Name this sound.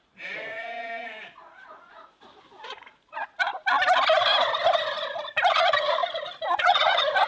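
poultry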